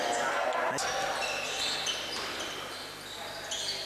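Basketball bouncing on a hardwood court as a player dribbles, with one sharp bounce about a second in.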